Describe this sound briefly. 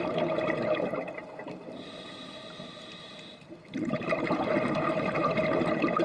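Scuba diver breathing underwater through a regulator.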